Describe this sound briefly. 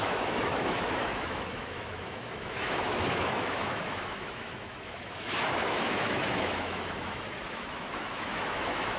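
Small waves breaking and washing up a sandy beach.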